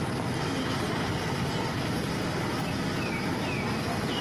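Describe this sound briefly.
Steady background of insects buzzing.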